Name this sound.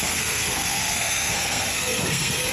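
packaging machine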